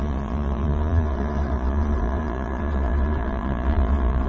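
A steady low hum with faint steady tones above it, keeping an even level throughout.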